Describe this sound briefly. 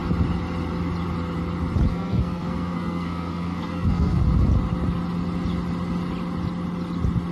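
Kubota M6040SU tractor's diesel engine running steadily under load as it pulls a disc plough through wet mud, with irregular gusts of wind buffeting the microphone.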